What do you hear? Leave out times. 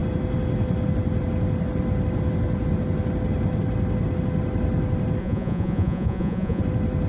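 Helicopter in steady cruise flight heard from inside the cabin: a dense low rotor and engine rumble with a constant whine above it, unchanging throughout.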